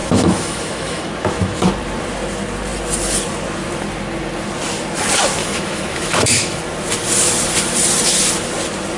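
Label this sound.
handling noise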